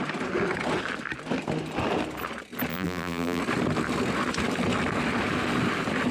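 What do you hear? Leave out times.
Mountain bike riding over a rocky, gravelly dirt trail: a steady rush of tyre noise crunching over loose stones, with frequent sharp knocks and rattles as the bike hits rocks.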